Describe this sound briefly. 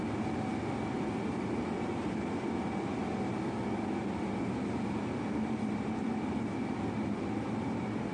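A row of large electric motors driving pumps, all running at once: a loud, steady, noisy mechanical hum with a constant high whine over it.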